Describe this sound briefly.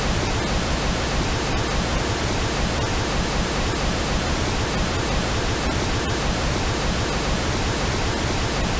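Steady pink noise: an even, unchanging hiss spread across all pitches.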